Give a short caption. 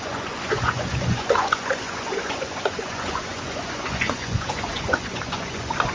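Water lapping and trickling against a boat's hull, with scattered small knocks and ticks.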